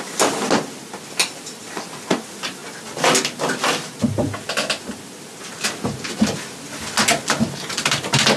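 Cat rolling and squirming on a fabric cushion: scattered soft rustles and clicks, with a few duller knocks about halfway through and busier rustling near the end.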